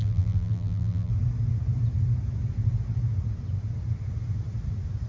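Low, fluctuating outdoor rumble, with one brief high chirp just after the start.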